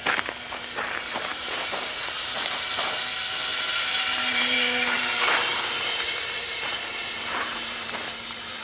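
Skytrainer 400 radio-controlled model plane's motor and propeller whining at about three-quarter throttle, swelling as the plane passes low about five seconds in, then fading as it climbs away.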